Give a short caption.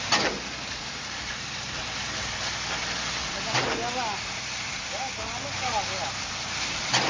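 Concrete pump running steadily under engine load.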